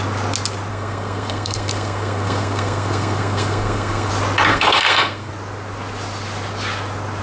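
Metal parts of a scooter's variator being handled on a workbench: a few light clinks, then a loud clatter lasting about half a second a little past the middle, over a steady low hum.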